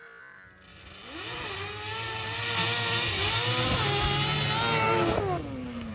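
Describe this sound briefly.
A motorcycle engine revving hard.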